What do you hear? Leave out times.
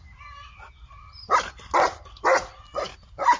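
Golden retrievers barking in two runs.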